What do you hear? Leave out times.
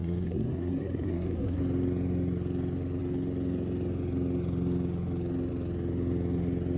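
Walk-behind petrol lawn mower running at a steady, unchanging engine speed while being pushed across the lawn.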